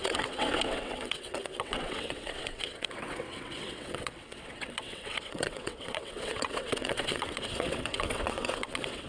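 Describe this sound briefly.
Mountain bike rattling and clattering down a rough dirt singletrack: a dense run of sharp, irregular knocks from the bike jolting over the trail, over a steady rushing noise.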